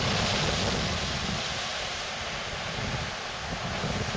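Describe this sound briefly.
Ocean surf breaking over rock ledges with a continuous hiss of white water, and wind buffeting the microphone with a low rumble.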